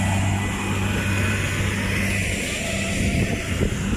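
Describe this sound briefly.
Kubota farm tractor's diesel engine idling steadily with a constant low hum.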